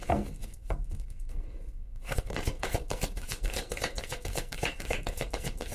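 A deck of oracle cards being shuffled by hand: a few soft taps at first, then from about two seconds in a fast, continuous run of card clicks.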